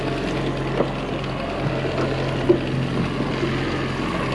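Boat outboard motor running steadily at low, even speed, with a couple of light knocks about a second in and again near the three-second mark.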